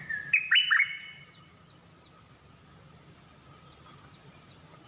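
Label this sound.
bulbul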